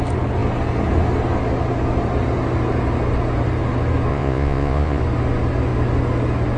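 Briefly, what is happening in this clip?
Old Broan ceiling exhaust fan running.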